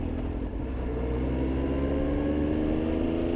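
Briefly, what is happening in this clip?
Motorcycle engine under way over a steady low rumble of wind and road noise, the revs rising and falling.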